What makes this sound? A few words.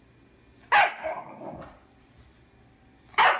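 dog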